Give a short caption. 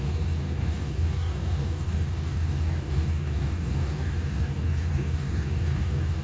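Supercharged V8 of a burnout Chevelle idling steadily while its power steering system is topped up with fluid.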